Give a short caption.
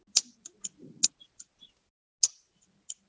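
About a dozen faint, sharp clicks and taps at irregular intervals.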